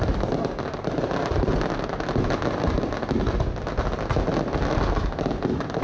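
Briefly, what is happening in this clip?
Aerial firework shells bursting in a continuous barrage, the bangs following one another in an unbroken run with no pause.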